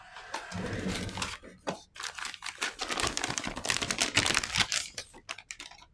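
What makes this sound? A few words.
hand handling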